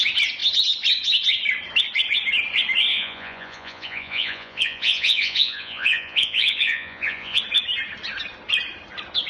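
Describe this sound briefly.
Red-whiskered bulbul (jambul) singing, a fast, almost unbroken run of loud chirpy, warbling phrases with a couple of brief pauses.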